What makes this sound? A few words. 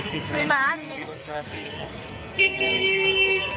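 vehicle horn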